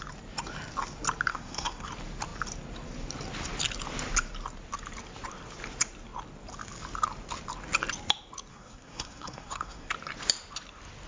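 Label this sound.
gum chewing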